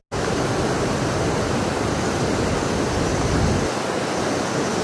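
A steady rushing noise with no distinct events. It cuts out for a moment just after the start, and its deepest rumble falls away a little before the end.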